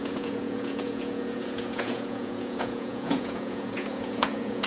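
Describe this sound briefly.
Plastic clicks and snaps as a TV's bezel is pressed back onto the panel by hand.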